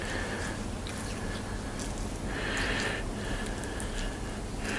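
A hand rubbing mustard over a raw beef brisket: soft, wet squishing strokes about once a second, over a low steady hum.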